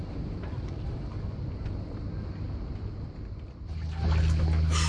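Steady low rumble of a boat, with wind on the microphone. About four seconds in it gives way to a louder steady low hum, and water splashes as a swimmer goes into the sea beside the hull.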